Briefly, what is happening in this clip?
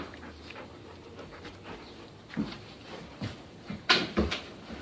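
Golden retriever puppy panting while it plays with a plush toy, with scattered short knocks and bumps.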